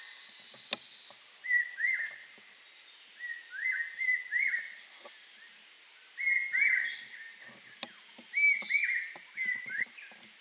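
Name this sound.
animal call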